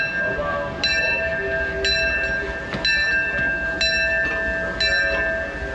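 Disneyland Railroad steam locomotive's bell ringing steadily, about one stroke a second, each stroke ringing on, over the low rumble of the train.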